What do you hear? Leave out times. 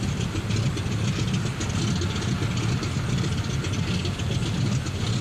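Hawker Hurricane's Rolls-Royce Merlin V12 piston engine running, a steady rough low rumble.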